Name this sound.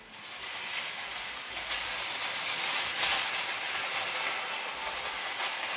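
hiss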